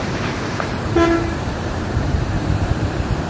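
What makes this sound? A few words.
vehicle horn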